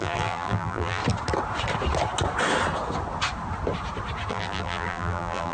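Scratching and rubbing as glued suede fabric is smoothed down and handled on a plastic car interior pillar, with scattered light clicks and knocks. The handling is busiest in the first half, with one louder scrape about two and a half seconds in.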